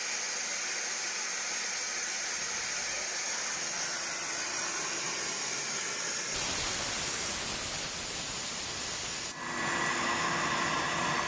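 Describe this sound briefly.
Compressed air hissing steadily as the pressurised air receiver is vented to let the pressure fall.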